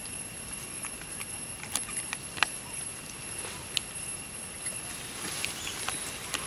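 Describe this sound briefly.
Steady high-pitched drone of insects, with scattered sharp clicks and light rustles in dry leaf litter.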